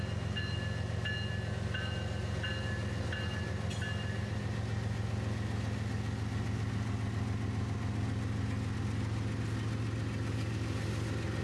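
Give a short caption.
Norfolk Southern GE diesel locomotives passing close, engines running loud and steady with a deep hum.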